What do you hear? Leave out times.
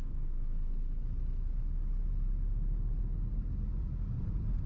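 Maruti Suzuki Swift Dzire car on the move: a steady low rumble of engine and road noise.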